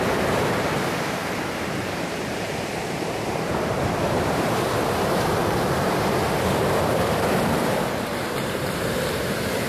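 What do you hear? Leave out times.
Ocean surf: small waves breaking and washing up the sand.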